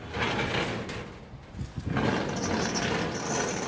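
Steel garden shed's sliding door scraping along its metal track, moved in two long strokes of about a second and a half each, the second with a faint high squeal.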